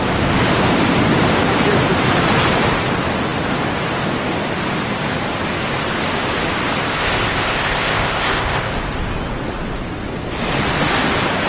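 Ocean surf: waves breaking and washing up on a sandy beach, a steady rush that swells louder about one and a half seconds in and again near the end.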